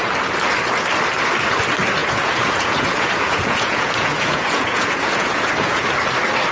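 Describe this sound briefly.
Audience applauding.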